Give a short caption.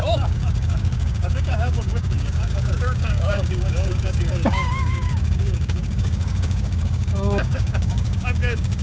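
ATV engine idling steadily close by, a constant low hum, with voices talking over it.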